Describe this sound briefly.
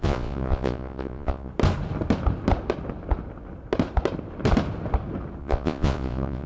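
Fireworks display.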